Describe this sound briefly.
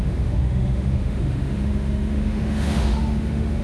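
Car engine and tyre noise heard from inside the cabin of a moving car: a steady low hum that holds level throughout.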